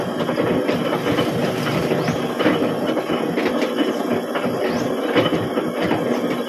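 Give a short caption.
Metal-working shaper running, its tool bar stroking back and forth inside the bore of a workpiece held on an indexing head to cut internal gear teeth. It makes a steady mechanical clatter with many small clicks.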